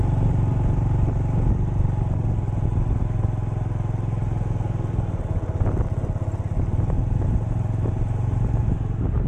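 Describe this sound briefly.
Highway traffic on an Indian road: a steady wash of passing vehicles and tyre noise, with a few short horn toots.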